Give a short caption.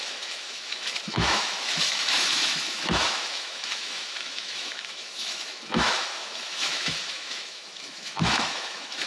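Axe chopping into a fallen birch trunk.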